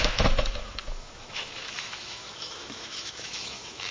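Camera handling noise, a low rumble with a few knocks, for about the first second as the camera is moved, then a few faint taps and rustles.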